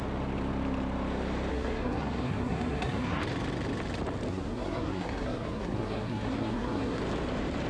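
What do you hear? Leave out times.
ATV (four-wheeler) engine running at a steady pitch as it is ridden along, heard from the rider's seat.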